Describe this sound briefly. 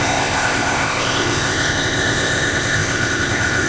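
Handheld dryer running steadily, a constant airy hiss with a faint steady high tone, blowing over wet chalk-transfer ink on a fabric pennant banner to dry it.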